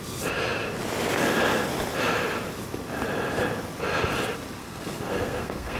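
A person breathing hard close to the microphone: quick, even breaths, about one every two-thirds of a second.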